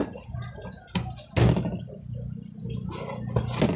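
Kitchen knife knocking sharply on garlic cloves against a plastic table, crushing them. There are two loud knocks, about one and a half seconds in and near the end, with lighter taps and rustling between.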